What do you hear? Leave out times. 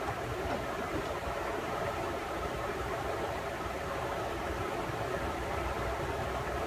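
A steady, low-level mechanical hum, unchanging throughout.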